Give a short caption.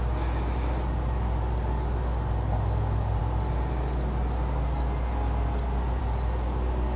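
Late-summer evening insect chorus: a steady, finely pulsing high-pitched trill of crickets, over a low steady hum.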